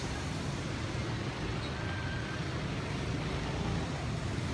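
Steady low rumble and hum of a steel spinning roller coaster running on its track, with one sharp click just after the start.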